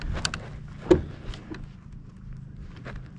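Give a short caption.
Scattered crunching footsteps and knocks on a gravelly sand bank, over a low steady hum of an idling snowmobile engine.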